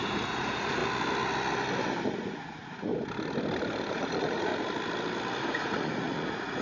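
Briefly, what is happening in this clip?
Kubota farm tractor's diesel engine running steadily under load as it pulls a disc plough through wet mud.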